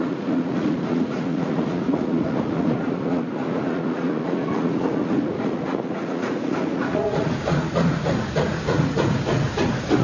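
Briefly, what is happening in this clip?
Passenger train running at speed, wheels clattering over the rail joints, heard close up from an open carriage window.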